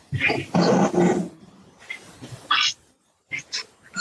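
A dog's voice heard through a video call's microphone: two sounds in the first second and a half, a short sharp sound near the end of the third second, then a few faint scattered noises.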